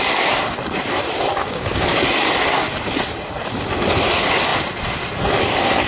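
Wind rushing over an action camera's microphone, with the hiss and scrape of a rider sliding down slushy snow, swelling and fading every second or two as the turns come.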